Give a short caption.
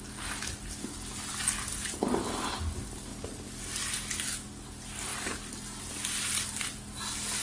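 Hands kneading an oily bulgur-and-mince çiğ köfte mixture against a dimpled stainless steel tray.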